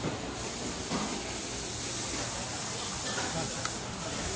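Steady hiss of outdoor street ambience, with faint voices of passers-by.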